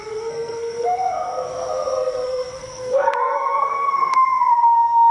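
Several dogs howling together at night in long, drawn-out, overlapping howls. About two and a half seconds in, a louder, higher howl joins, rising slightly and then slowly falling in pitch.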